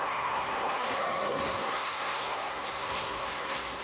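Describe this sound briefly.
SNCF Z 24500 double-deck electric multiple unit passing close by through a tight curve, with a steady high wheel squeal from the curved rails.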